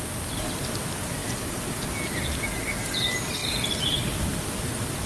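Wind buffeting the microphone in a steady low rumble, with a few faint high bird chirps about two to four seconds in.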